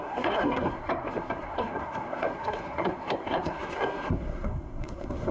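An LED headlight bulb being twisted and jiggled into the plastic headlight-housing socket by gloved hands: an irregular run of small clicks, knocks and rubbing as it is worked into place.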